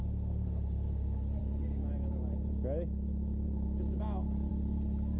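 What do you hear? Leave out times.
Side-by-side UTV engine idling steadily close to the microphone, a loud, even low hum with no revving.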